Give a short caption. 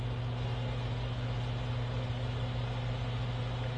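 A steady low machine hum with an even hiss behind it, unchanging throughout.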